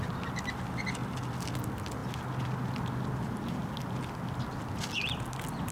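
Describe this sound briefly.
Fox squirrel rooting through loose birdseed and cracking seeds on a wooden platform feeder: a run of small clicks and rustles over a steady low hum.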